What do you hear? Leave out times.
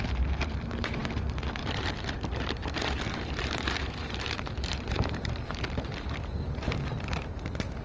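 Wood campfire of split logs burning and crackling, with sharp snaps at irregular intervals over a steady hiss.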